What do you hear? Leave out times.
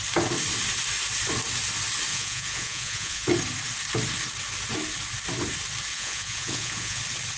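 Frozen spinach sizzling in a non-stick frying pan as it is stirred and broken up with a wooden spatula and a metal fork.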